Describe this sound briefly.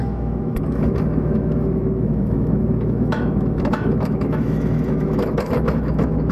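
Mini excavator's diesel engine running steadily.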